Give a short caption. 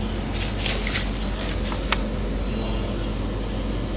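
Steady low hum, like a motor or machine running.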